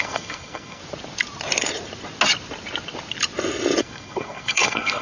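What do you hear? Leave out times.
Close-up eating sounds: a person chewing and crunching food, with many sharp, short clicks and smacks scattered throughout.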